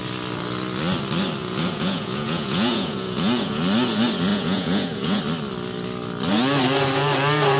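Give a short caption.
Gas two-stroke string trimmer cutting grass, its engine note repeatedly dropping and climbing back up as the throttle is let off and squeezed again.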